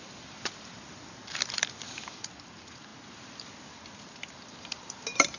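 Wood campfire crackling, with a few sharp clicks and knocks as things are handled at a metal mug on a wooden table; the loudest knock comes a little before the end.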